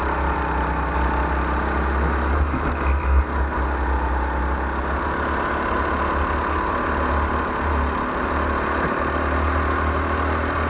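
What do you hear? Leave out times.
Go-kart engine running continuously, heard from on board, its pitch rising and falling gently as the kart speeds up and slows for corners, over a steady low rumble.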